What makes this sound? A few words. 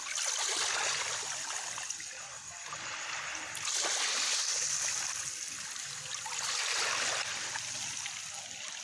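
sea waves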